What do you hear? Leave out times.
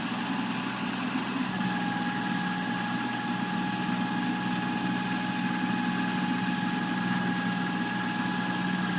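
Kubota L3240 tractor's diesel engine running steadily.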